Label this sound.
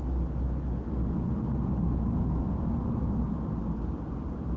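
ambient rumble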